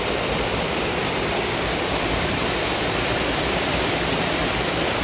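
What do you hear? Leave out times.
Creek rushing over a small rocky cascade as a steady wash of water.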